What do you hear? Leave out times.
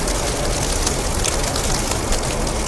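Steady hiss of a snowfall, speckled with many small, quick ticks of snow landing.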